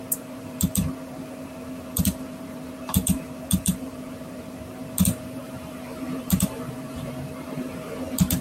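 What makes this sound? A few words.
computer keyboard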